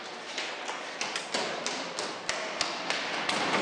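Quick running footsteps on a hard corridor floor, a fast irregular series of sharp steps that grows louder toward the end.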